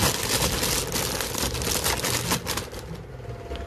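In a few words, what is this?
plastic bag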